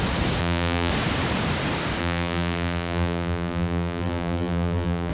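Sea surf breaking over blocks of ice at the shoreline: a steady, dense rush of waves and spray.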